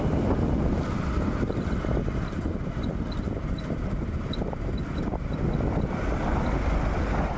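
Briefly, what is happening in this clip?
Wind buffeting the phone's microphone over a steady low rumble of road and traffic noise, with the camera moving along a road bridge.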